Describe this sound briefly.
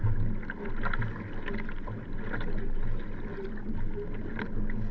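Nelo Vanquish 3 sprint racing kayak paddled hard: water rushing along the hull, with the splash and pull of each paddle stroke giving repeated surges.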